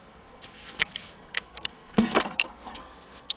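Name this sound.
sewing machine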